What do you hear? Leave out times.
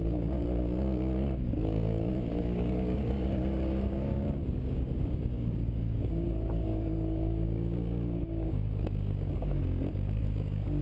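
BMW R1150GS's boxer-twin engine through an aftermarket FF Fresco exhaust, pulling the bike up a gravel track, its note rising and falling several times with the throttle.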